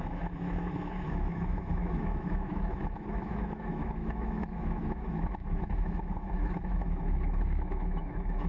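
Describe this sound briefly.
Land Rover safari racer's V8 engine running hard under load, heard from inside the car, its revs rising and falling as the driver works the throttle.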